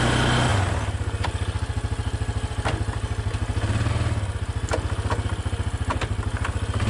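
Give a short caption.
ATV engine running under load while towing a heavy tree limb by chain.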